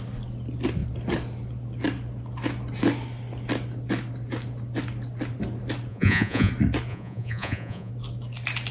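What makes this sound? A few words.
chip chewing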